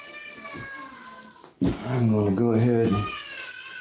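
A man's low, drawn-out wordless vocal sound, a hum or groan, lasting about a second and a half from about two seconds in.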